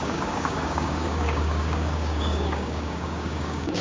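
A motor vehicle's engine running with a low, steady rumble close by over general street noise, loudest in the middle and easing off toward the end.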